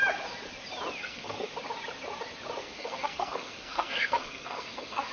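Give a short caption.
Chickens clucking throughout.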